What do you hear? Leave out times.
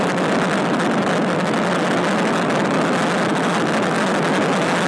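Patrol car driving at highway speed, heard from inside: a steady, even rush of road and wind noise that does not change.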